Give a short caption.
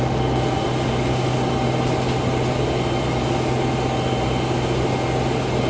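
Steady cabin noise inside a Boeing 747-400 on the ground before the takeoff roll: its Rolls-Royce RB211 engines and air conditioning running, with a few held tones over the hiss.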